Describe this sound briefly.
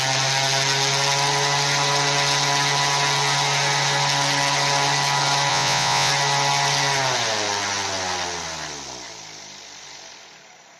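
Homemade 320 kV brushless motor driving a 21x10 propeller at high power, a steady whine with a rush of air.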